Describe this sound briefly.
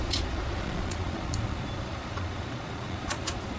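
Sharp plastic clicks and taps as the parts of a Milwaukee M12 drill/driver are handled and fitted back together.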